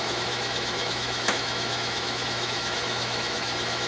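Vertical milling machine running with a steady hum, with one sharp click about one and a half seconds in.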